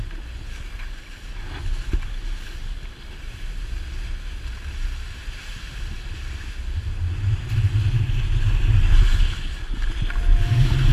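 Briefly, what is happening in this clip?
Wind rushing and buffeting on a GoPro Hero 3's microphone with the hiss of skis sliding through snow during a downhill run.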